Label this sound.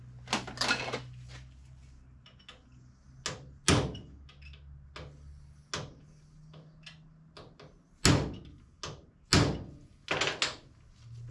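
tool handling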